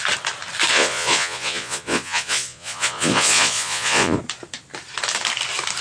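Foil wrapper of a Pokémon booster pack crinkling and tearing as it is ripped open and pulled apart by hand, in irregular crackles that come loudest about half a second in and again around three and a half seconds in.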